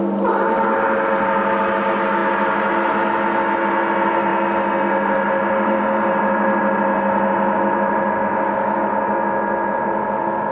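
Large hanging gong played with a mallet, swelling about half a second in into a dense, sustained wash of many overlapping ringing tones. Near the end a strong lower tone comes in and the sound pulses with a regular beat.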